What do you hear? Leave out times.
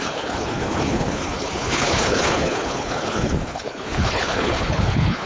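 Small waves washing over a rocky shoreline.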